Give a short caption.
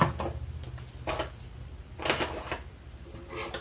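Light knocks and clicks of a plastic precision-screwdriver case being set down and small metal tools picked up from a wooden desk, a handful of scattered taps.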